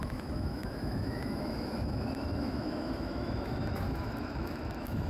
Sound effects > Vehicles
22tram toleaveintown
A tram is speeding up as it is leaving a tramstop. Recorded in Tampere with a samsung phone.
public-transport, transportation, tramway, tram